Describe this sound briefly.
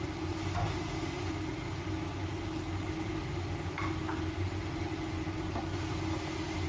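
Vegetables sizzling while being stir-fried in a frying pan over a gas burner, over a steady hum.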